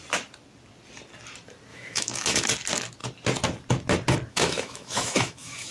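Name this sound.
cat tunnel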